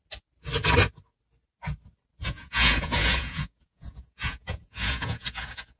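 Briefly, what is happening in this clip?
A metal spoon scraping and tossing chopped cabbage and cucumber salad in a plastic bowl, working a thick dressing through it, in irregular scraping, rustling strokes.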